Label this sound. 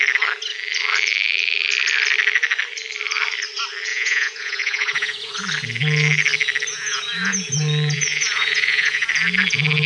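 frog chorus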